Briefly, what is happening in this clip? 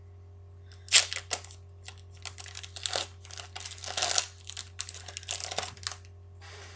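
A foil Pokémon booster pack being torn open and its wrapper crinkled.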